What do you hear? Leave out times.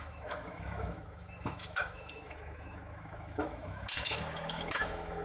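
Wrench and steel suspension parts clinking and knocking irregularly as bolts on a truck's upper control arm are worked, with a few short ringing metallic tones.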